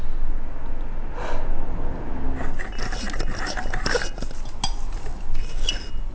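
Frosted glass lampshade of a desk lamp being handled, with small clinks and scrapes of glass against the lamp's fitting and the desk, busiest in the second half, and a sharp click near the end.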